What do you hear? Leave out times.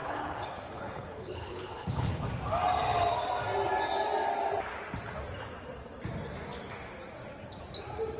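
Volleyball play in a gym: players calling and shouting to each other, with sharp knocks of the volleyball being hit and bouncing on the hardwood court, echoing in the large hall.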